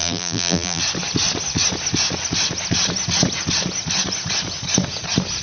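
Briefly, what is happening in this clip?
Electric balloon inflator running and blowing up a balloon: a steady, rapidly pulsing hiss of air.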